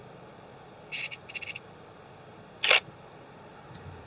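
Nikon D5600 DSLR taking a shot: a short run of faint clicks about a second in, then a single sharp shutter release near three seconds in.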